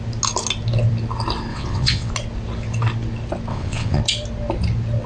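A person chewing a mouthful of instant noodles, with scattered small wet clicks and smacks from the mouth over a low steady hum.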